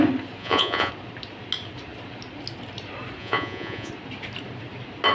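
Spoon stirring thick cake batter in a glass bowl as milk is mixed in, with soft squishing and about six sharp knocks of the spoon against the glass, each ringing briefly.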